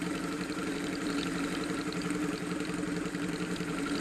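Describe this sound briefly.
Kawasaki 750RS (Z2) air-cooled inline-four idling steadily through a period Yoshimura exhaust.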